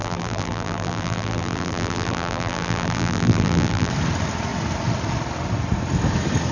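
Noise of riding on a motorcycle through town: a steady low rumble of engine, road and wind, swelling for a while about three and a half seconds in.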